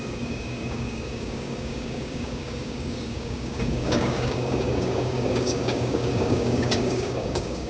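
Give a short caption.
Seibu 2000 series electric train heard from inside the car while running: a steady rumble and hum of motors and wheels on the track.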